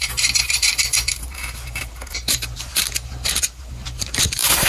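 Scratching, rubbing and small clicks of hand work at the oil fill hole of a floor jack's hydraulic unit, as a cable tie used as a dipstick and the fill plug are handled. The clicks run irregularly, with a louder cluster near the end.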